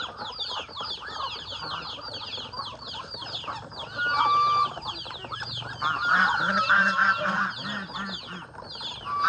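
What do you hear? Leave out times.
Mixed farmyard poultry feeding.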